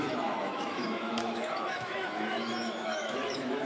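Live court sound of a basketball game in an indoor arena: a ball dribbled on a hardwood court, with faint crowd and player voices echoing in the hall and one sharp knock about one and a half seconds in.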